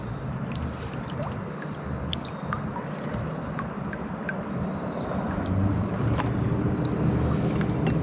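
Water lapping and gurgling softly against a sit-on-top kayak's hull, with scattered small drips and clicks. The low wash gets a little louder in the second half.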